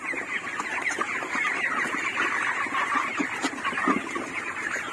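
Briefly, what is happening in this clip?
A large flock of 32-day-old broiler chickens clucking and cheeping without a break, many birds calling over one another.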